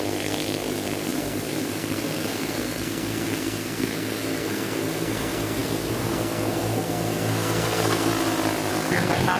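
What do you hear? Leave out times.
Several go-kart flathead engines running at racing speed on a dirt oval, heard as a steady drone of overlapping engine tones.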